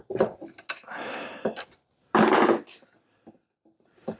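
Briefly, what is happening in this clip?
Metal parts of a Briggs & Stratton Intek engine scraping, rubbing and knocking as a stuck piston is worked up the cylinder bore, its connecting rod melted onto the crankshaft. An irregular series of scrapes and knocks.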